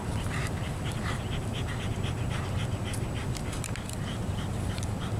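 A dog panting in quick, even breaths, about three a second, over a steady low rumble. Two sharp clicks about three and a half seconds in.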